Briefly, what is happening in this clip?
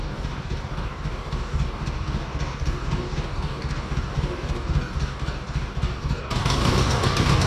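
A diesel farm machine engine running steadily with a low, pulsing beat, heard in several stretches that change suddenly in tone and level.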